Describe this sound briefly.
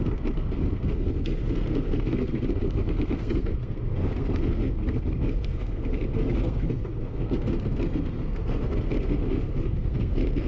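Steady rush of wind buffeting the microphone, mixed with rolling road noise, while riding a bicycle along a paved path.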